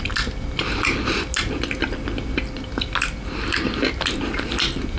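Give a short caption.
A toothless person chewing a hard snack stick with the gums.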